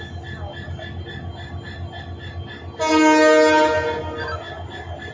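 Diesel locomotive's horn sounding once, a loud blast of about a second and a half roughly three seconds in, over the steady low running of the locomotive's engine as it creeps toward the camera.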